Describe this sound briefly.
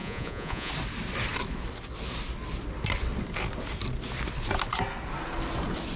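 A tripod being handled and adjusted: scattered clicks and knocks.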